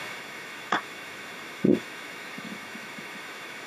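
Computer mouse clicking twice as a clip is dragged and dropped, over quiet room tone: a sharp click about a second in, then a duller, softer click about a second later.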